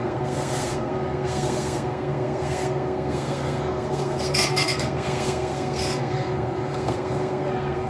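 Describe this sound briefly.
Makeup brush rubbing in short, irregular strokes over a steady low hum.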